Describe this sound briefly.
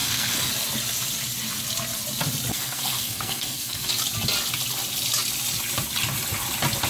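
Tap water running into a stainless steel sink and splashing over boiled ginger slices in a metal strainer and bowl as they are rinsed, with a few sharp clinks from the stirring.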